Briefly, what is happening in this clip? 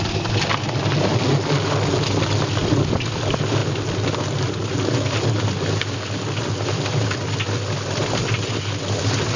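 Home-built Whizzbang-style chicken plucker switching on suddenly and running steadily: its electric motor hums as the rubber-fingered spinning plate tumbles the chickens against the fingers and the stainless steel drum, with a garden hose spraying water into the drum and many small slapping clicks.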